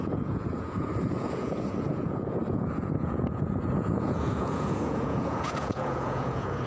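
Steady, loud noise of heavy road traffic running past on a highway, with wind on the microphone.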